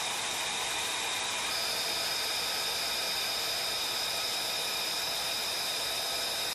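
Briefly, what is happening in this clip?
F-35B jet engines running on the flight line.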